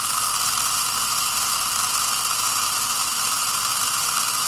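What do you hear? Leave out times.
A Boeing 747 fuel quantity indicator's AC servo motor running steadily, turning its gear train to drive the needle and drum counter down: a constant mid-pitched whine with a hiss over it.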